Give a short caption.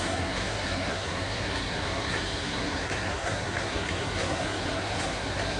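Truck-mounted concrete boom pump running steadily, its engine making a constant drone.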